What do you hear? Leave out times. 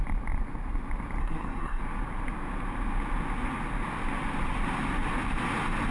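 Wind rushing over a bike-mounted action camera and tyres rolling on a gravel road during a downhill ride, with small irregular rattles and knocks from the rough surface.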